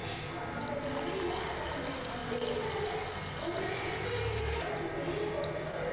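Water pouring into a steel bowl of raw rice to rinse it, stopping about five seconds in, then a hand swishing the rice in the water.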